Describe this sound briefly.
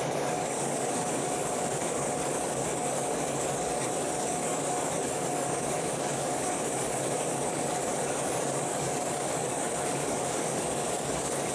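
Steady in-cockpit noise of an F/A-18 jet in formation flight: an even rush of airflow and engine noise with a constant mid-pitched tone running through it, unchanging throughout.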